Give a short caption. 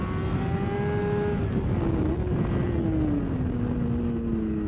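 2016 BMW S1000RR's inline-four engine pulling hard on track.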